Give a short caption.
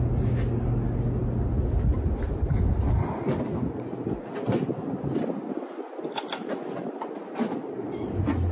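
Ceiling fans running.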